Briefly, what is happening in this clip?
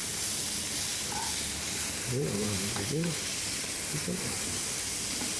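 A frying pan of potato strips and salt cod strips sizzling steadily in hot oil.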